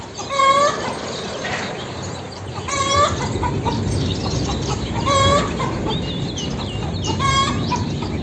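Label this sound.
hen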